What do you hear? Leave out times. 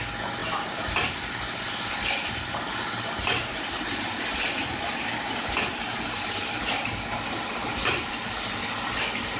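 Vertical form-fill-seal pouch packing machine running.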